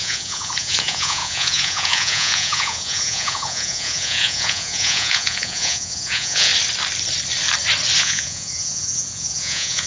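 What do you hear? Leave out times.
Insects chirring in the garden.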